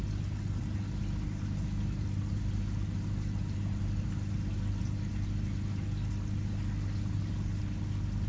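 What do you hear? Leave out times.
Aquarium filter running: a steady low hum with water trickling over it.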